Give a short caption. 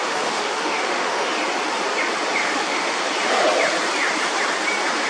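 Steady outdoor ambience of bushland: a constant rushing hiss.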